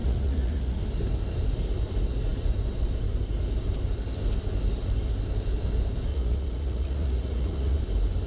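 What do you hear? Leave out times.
Car driving on a road covered in deep snow, heard from inside the cabin: a steady low rumble of engine and tyres.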